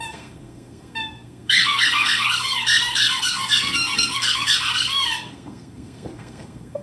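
Squeaky toy ball squeaking under a Pekingese puppy's chewing: a couple of single squeaks, then a long run of quick squeaks lasting about three and a half seconds that stops abruptly.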